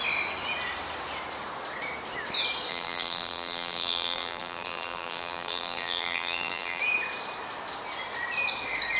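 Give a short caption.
A woodland spring dawn-chorus-style mix of several songbirds singing at once, short overlapping chirps and warbled phrases.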